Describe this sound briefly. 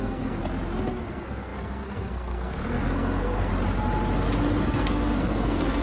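Backhoe loader's diesel engine running as the machine drives over crushed stone, the engine note rising and dropping a few times.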